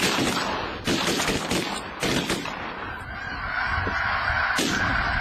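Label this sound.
geese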